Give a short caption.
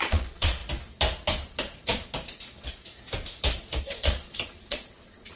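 Seasoning shaken from a shaker over a frying pan of sauce.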